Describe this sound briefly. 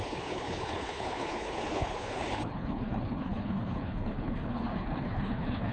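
Steady rushing of a shallow, rocky river riffle, heavy in the low end.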